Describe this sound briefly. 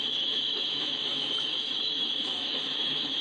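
Freight train of coal hopper cars rolling past, a steady rumble of steel wheels on rail with a steady high-pitched hiss over it.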